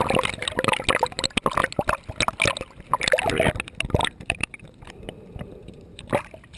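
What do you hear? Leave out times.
Underwater sound heard through a camera's waterproof housing while snorkeling: muffled water sloshing and gurgling with a dense crackle of sharp clicks.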